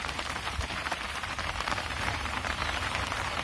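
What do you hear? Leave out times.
Steady rain falling on leaves and fields, an even hiss with a low rumble underneath.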